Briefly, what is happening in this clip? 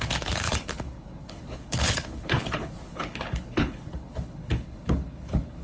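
A tarot deck shuffled by hand on a wooden table.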